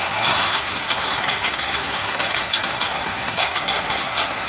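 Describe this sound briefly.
IMT 560 tractor's three-cylinder diesel engine running steadily while the winch is used to drag logs.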